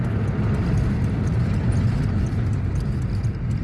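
Steady, loud low rumble of a bus engine and tyre noise, heard from inside the moving bus.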